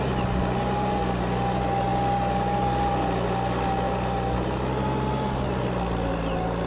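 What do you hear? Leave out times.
Kubota M9540 tractor's four-cylinder diesel engine running steadily while working. A higher whine rides over it and drifts slowly up and down in pitch, and the engine note shifts slightly a few times.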